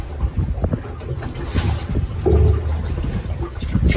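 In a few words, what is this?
wind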